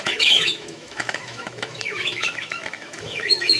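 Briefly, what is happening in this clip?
Budgies flapping their wings and chirping in the aviary, in irregular bursts.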